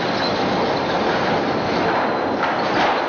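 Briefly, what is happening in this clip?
Sawmill machinery running loud and steady, with boards knocking and clattering at irregular moments.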